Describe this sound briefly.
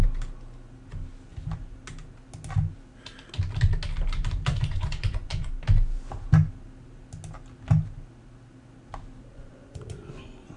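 Typing on a computer keyboard: two quick runs of keystrokes.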